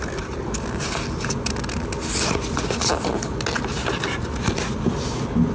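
Pokémon trading cards being handled, sliding and rubbing against each other with scattered soft clicks and brief rustles as cards are moved from the back of the pack's stack to the front.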